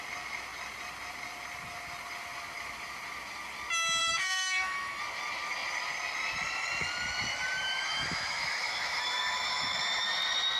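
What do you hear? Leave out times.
H0 scale model trains running on track.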